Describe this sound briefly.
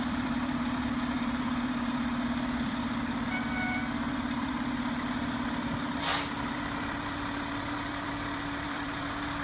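Tractor-drawn aerial ladder fire truck's diesel engine running steadily as the truck creeps forward at low speed.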